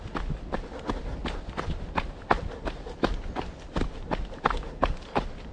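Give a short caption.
A runner's footsteps on a packed dirt and gravel trail, landing in a steady, even rhythm.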